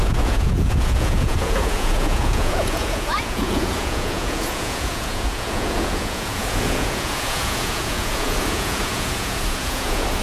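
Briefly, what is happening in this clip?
Wind buffeting the camera microphone: a steady hiss with several low rumbling gusts.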